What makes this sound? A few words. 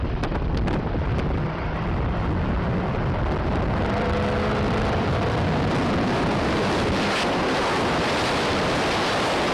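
wind noise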